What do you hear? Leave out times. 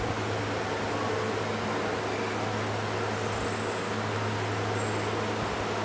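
Steady room noise: an even hiss with a constant low hum underneath.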